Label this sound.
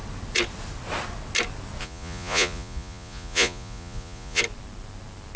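clock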